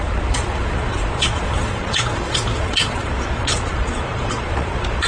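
Mouth sounds of chewing a bite of cheesecake close to the microphone: a handful of small wet smacking clicks, roughly one a second, over a low steady hum.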